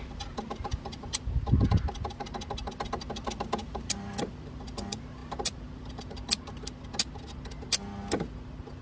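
Stick welding with a 2.0 mm E7018 electrode that will not hold an arc: irregular sharp crackles and a couple of short buzzing sputters as the arc catches and dies, over a steady low hum.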